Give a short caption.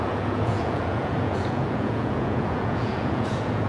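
Steady low hum and even hiss of a large hall's room tone, with a few faint clicks.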